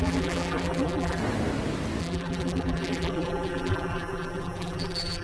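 Low, steady hum of a motor vehicle engine that slowly fades, with a thin high whistle joining near the end.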